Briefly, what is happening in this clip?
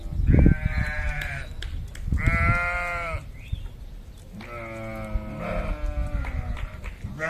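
A flock of sheep bleating.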